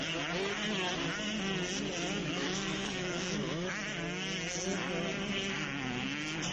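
Several motocross bike engines buzzing at a distance, overlapping, their pitch rising and falling again and again as the riders open and close the throttle and change gear.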